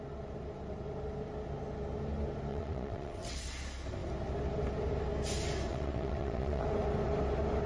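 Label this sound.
dump truck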